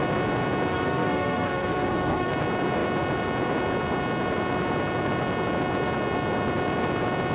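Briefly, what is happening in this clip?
Parrot Disco fixed-wing drone's electric motor and propeller running flat out, recorded on board. It gives a steady buzzing whine that does not change in pitch, over a steady rush of air.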